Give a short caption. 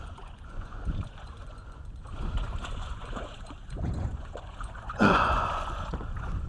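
Water splashing at the surface as a hooked fish thrashes beside a kayak: irregular small splashes.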